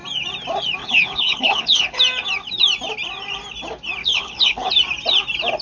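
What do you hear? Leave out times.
Backyard chickens clucking and calling.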